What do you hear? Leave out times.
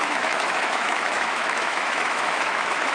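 A large audience applauding steadily.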